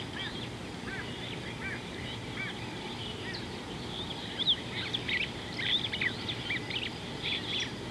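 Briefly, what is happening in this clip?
Wild birds chirping and calling in quick, high-pitched notes over a steady faint background hiss.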